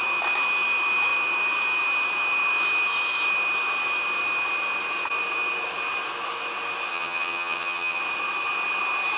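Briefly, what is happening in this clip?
Dental handpiece and suction running while remaining tooth decay is removed. A constant high whine sits over an airy, vacuum-like hiss.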